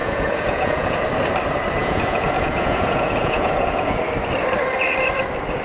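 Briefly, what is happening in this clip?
Electric racing go-kart's motor whining on track, its pitch dipping and rising again as the kart slows for corners and accelerates out, over rattle and tyre noise from the kart.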